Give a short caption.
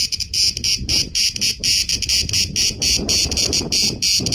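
A cicada singing close up.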